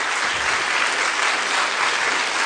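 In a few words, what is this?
applause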